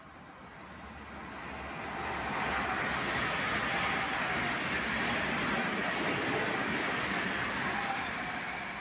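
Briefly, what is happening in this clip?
Trenord Caravaggio double-deck electric train pulling away along the platform, its running noise fading.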